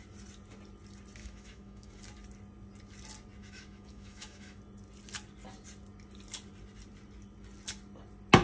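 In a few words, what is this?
frying pan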